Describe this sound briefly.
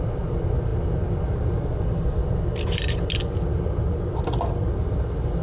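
A steady low machine hum from the repair bench.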